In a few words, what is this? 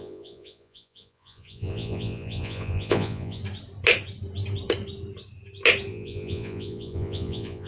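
clicks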